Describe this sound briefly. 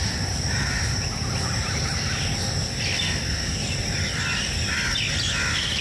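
Outdoor ambience: birds calling over and over, short calls repeated all through, above a steady low rumble.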